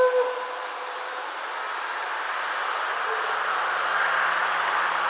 waking up in the morning in my tent at La Pommerie. Recorded during KODAMA residency September 2009
Saint-Setiers, France